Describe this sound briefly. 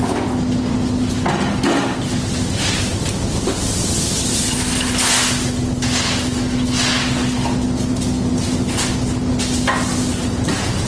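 Beam trawler's machinery running with a steady low hum, with scattered knocks and clanks and a few short hissing rushes of water or spray.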